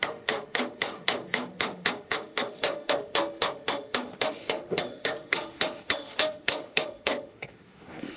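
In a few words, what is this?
hammer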